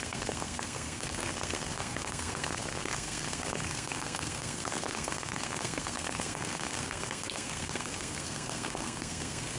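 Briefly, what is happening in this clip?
Steady rain falling, an even hiss scattered with many sharp ticks of nearby drops.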